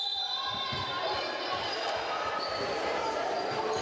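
Basketball game on a wooden sports-hall floor: a ball bouncing and thudding on the court among players' footsteps, with voices echoing in a large hall.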